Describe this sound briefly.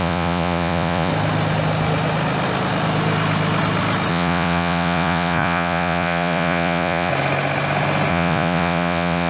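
1982 Allis-Chalmers 8050 tractor's six-cylinder diesel engine idling steadily.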